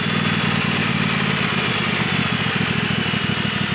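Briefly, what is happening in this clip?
Riding lawn tractor's small engine running steadily.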